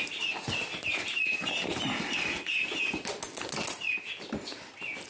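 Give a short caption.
A small bird chirping over and over in quick runs of short, high peeps, with a few sharp knocks mixed in.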